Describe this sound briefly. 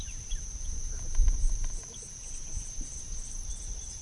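Steady high-pitched insect trill, the constant drone of crickets or similar insects.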